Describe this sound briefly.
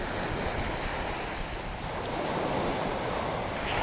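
Sea surf washing onto a beach in a steady rushing noise, with wind buffeting the microphone in low rumbles.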